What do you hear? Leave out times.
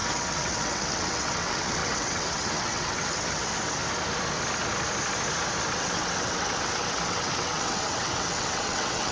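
Tractor diesel engine running steadily while it drives and pulls a Verti-Quake sand slitter through turf, with a continuous mechanical noise from the implement over the engine.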